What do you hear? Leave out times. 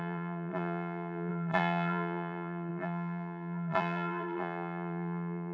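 Church bells (the 1951 Otto-cast peal, rung electrically) swinging and striking, heard close up from inside the tower, their strikes overlapping with long ringing tones.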